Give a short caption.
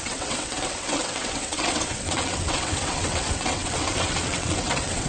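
Steady rain hiss of a night thunderstorm.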